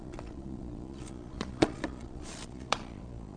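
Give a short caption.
Scattered light clicks and knocks in a quiet room.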